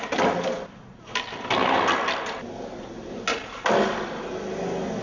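Skateboard riding on a smooth hard floor: the wheels roll with a steady rumble, broken by several sharp clacks of the board popping and landing, the loudest a little under four seconds in.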